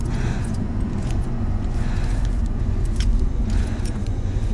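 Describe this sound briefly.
A steady, low, rumbling drone of horror-film ambience.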